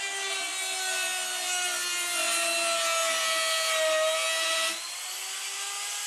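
Handheld electric rotary carving tool grinding into wood: a steady motor whine over a rasping, grinding hiss. The whine dips slightly as the bit bites harder, and the cutting eases and gets a little quieter about five seconds in.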